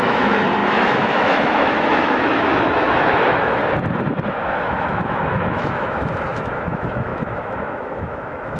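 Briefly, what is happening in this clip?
Boeing 737 MAX airliner on final approach passing low and close, its CFM LEAP-1B turbofans loud and hissing.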